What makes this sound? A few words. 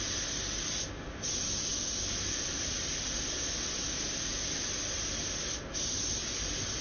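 spray gun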